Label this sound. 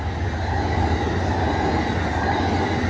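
passenger train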